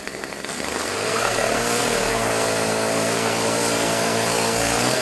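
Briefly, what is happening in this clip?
Poulan Pro two-stroke gasoline chainsaw cutting into the top of a standing log stump: the engine revs up to full throttle and holds through three long cuts, dropping back to idle between them, the last cut the loudest.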